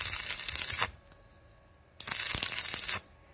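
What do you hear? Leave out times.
Stick welding rod arcing on thick steel in short, repeated bursts.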